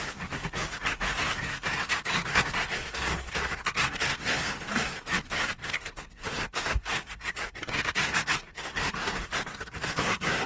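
Hands rummaging through loose Lego bricks in plastic tubs: a continuous clatter of many small plastic clicks and scrapes as the pieces are stirred and pushed aside.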